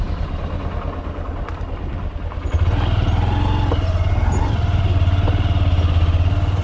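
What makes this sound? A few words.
motorcycle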